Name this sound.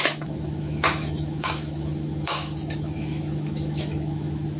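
spoon and bowl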